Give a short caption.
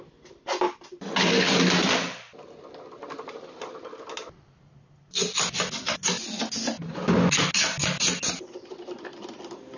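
A run of woodshop sounds.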